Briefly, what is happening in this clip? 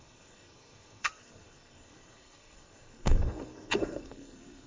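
Band-powered speargun fired underwater.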